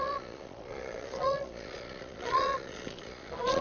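Geese honking: four short honks about a second apart.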